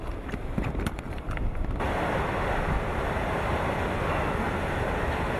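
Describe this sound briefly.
Typhoon-strength wind and driving rain: a continuous rush of noise.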